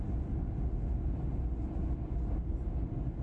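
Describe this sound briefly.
Interior noise of an E5 series Shinkansen running at speed along a viaduct: a loud, steady low rumble that does not change.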